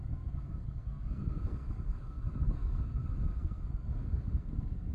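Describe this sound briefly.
Motorcycle engine running at low road speed, heard from the rider's seat, with wind rumbling on the microphone.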